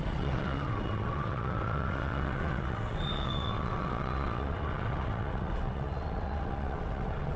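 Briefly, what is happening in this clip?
Road traffic heard from a moving vehicle.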